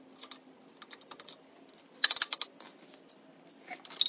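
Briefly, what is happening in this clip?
Small clicks, ticks and metallic rattles of hand tools and a ratchet as the cover screws go back into a Honda CT70 engine.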